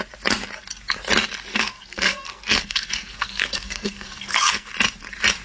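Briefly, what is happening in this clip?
White ice cubes being crunched and chewed between the teeth.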